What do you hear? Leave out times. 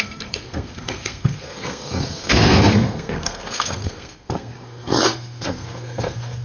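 A door being opened and passed through.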